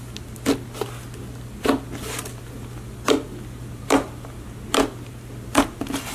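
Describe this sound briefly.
Pink fluffy clay slime, reworked with lotion and white glue, being pressed, folded and stretched by hand.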